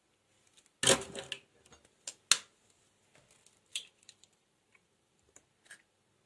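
Eggs being cracked and separated by hand: a loud knock with a short rattle about half a second in, then sharp clicks and smaller taps of eggshell against the bowl.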